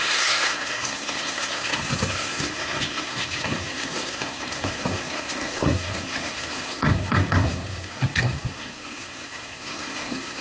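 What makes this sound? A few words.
sizzling food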